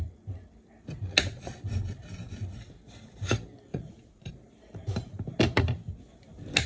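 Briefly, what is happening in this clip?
Knife slicing dried Chinese sausage on a plate: a run of irregular sharp knocks as the blade strikes the plate, with short scraping sounds between cuts.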